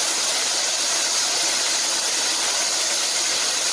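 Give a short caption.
Steam locomotive at a standstill, giving off a steady hiss of escaping steam.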